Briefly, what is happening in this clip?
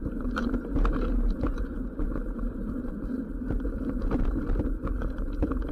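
Wind rushing over the camera microphone and mountain-bike tyres rumbling on the road during a fast descent, with scattered clicks and rattles from bumps.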